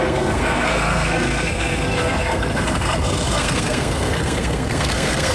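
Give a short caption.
Eurocopter EC135 air ambulance helicopter flying overhead just after takeoff: its rotor and turbines give a loud, steady, dense noise.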